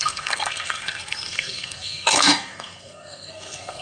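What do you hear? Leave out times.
Water sloshing and splashing as whole fish are rubbed clean by hand in a steel basin. There are two sharp knocks.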